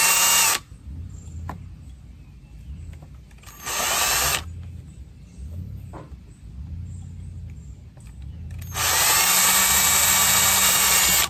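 Cordless drill boring a pilot hole into the metal of an outboard motor's block, run slowly in short bursts: it runs for about a second and a half and stops, gives a brief burst, spinning up with a rising whine, around the middle, then runs again for the last two seconds or so.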